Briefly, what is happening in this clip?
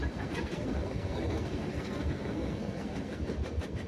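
Freight cars rolling past at steady speed: a continuous rumble of steel wheels on rail with rapid repeated clicks as the wheels cross the rail joints.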